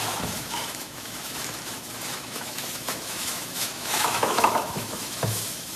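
Wired ribbon and pine garland rustling as they are handled and tucked together, in short spells, loudest about four seconds in, with a soft knock just after.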